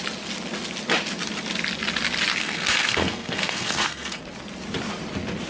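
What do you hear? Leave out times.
Wire shopping cart rattling as it is pushed, heard from close up on the cart.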